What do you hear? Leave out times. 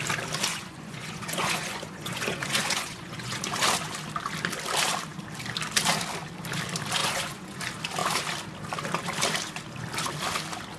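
Danby DWM17WDB portable top-load washer agitating a wash load.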